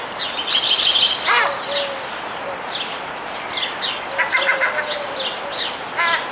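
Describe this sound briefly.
Birds singing.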